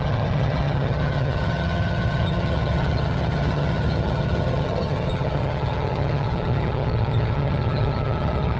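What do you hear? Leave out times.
1953 Ransomes MG6 crawler's 0.6-litre single-cylinder petrol engine running steadily with a rapid beat.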